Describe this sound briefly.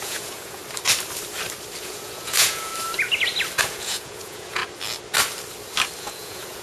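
Dry twigs and branches snapping with sharp cracks, about ten at irregular intervals, as cut pine saplings are handled and pulled through the brush.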